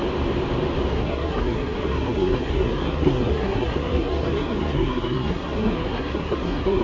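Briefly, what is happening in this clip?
JR Central 383 series electric train heard from inside a motor car: steady rumble of wheels on rail with a steady tone from the Toshiba GTO-inverter-driven traction motors, the train running at an even speed.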